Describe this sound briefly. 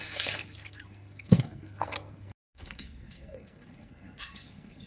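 Tap water running into a plastic basin as hands rinse live loaches, with a few sharp knocks.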